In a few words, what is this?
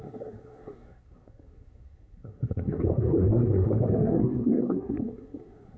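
water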